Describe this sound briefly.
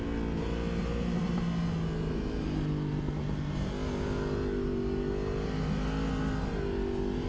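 Yamaha R1 inline-four sport bike engine running under way, its note rising and falling as the throttle opens and closes through the bends, with several sudden steps in pitch from gear changes.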